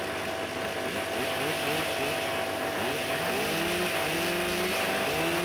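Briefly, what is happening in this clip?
Several two-stroke engines, chainsaws among them, running together at idle.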